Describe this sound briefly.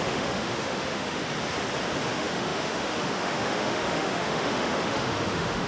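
Steady noise of hurricane wind and surf on the coast.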